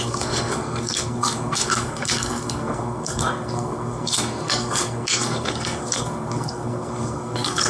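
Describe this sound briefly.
Close-up eating sounds of a man biting into and chewing Korean fried chicken, with many short sharp clicks and smacks of mouth and crust, over a steady low hum.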